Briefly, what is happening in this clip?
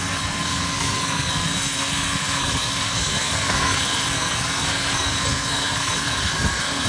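Aircraft engines running steadily, a loud continuous rush with a high, even whine.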